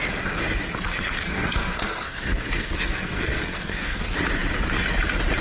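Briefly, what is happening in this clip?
Mountain bike ridden fast down a dirt trail: a steady rush of wind rumble on the microphone and tyre noise over dirt and rock, with scattered sharp knocks and rattles from the bike over bumps.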